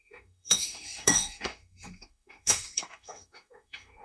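Cutlery clinking against a bowl as salad is scooped up, a handful of short sharp clinks, the loudest a little over a second in.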